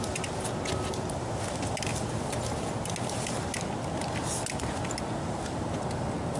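Scattered sharp clicks and taps of fishing tackle being handled on a boat while a fish is unhooked: a quick cluster at the start, then a few single ones, the loudest about four and a half seconds in, over a steady low background rush.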